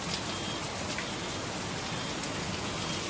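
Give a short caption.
Heavy rain falling steadily, mixed with the rush of floodwater pouring down a flooded street.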